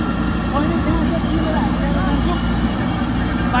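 JCB backhoe loader's diesel engine running steadily while its backhoe bucket digs into soil.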